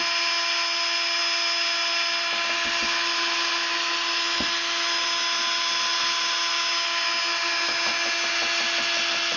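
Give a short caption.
Cordless drill spinning a mixing paddle in a bucket of epoxy resin.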